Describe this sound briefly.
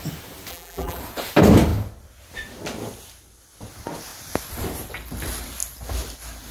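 A door being handled, opened and shut.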